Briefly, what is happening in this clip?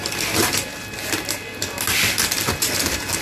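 Black plastic wrapping and torn corrugated cardboard crinkling and ripping by hand in irregular rustles and tears.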